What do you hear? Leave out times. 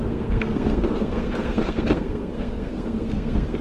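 Mountain bike descending a rough, stony trail.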